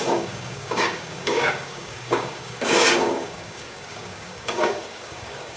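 Spatula stirring a thick potato-and-pea curry in a frying pan, scraping across the pan in about six short strokes, one of them longer about two and a half seconds in, over a faint steady sizzle of the simmering curry.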